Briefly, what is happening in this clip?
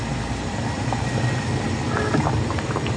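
Pot of soup at a rolling boil, bubbling steadily, with a few light knocks of a silicone spatula against the stainless-steel pot as it is stirred.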